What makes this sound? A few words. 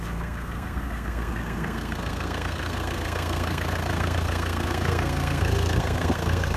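diesel engine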